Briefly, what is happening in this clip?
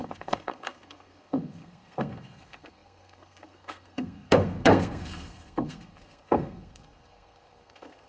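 Knocks and thuds on a wooden barn wall as a sheet of paper is set against the boards and nailed up with a claw hammer.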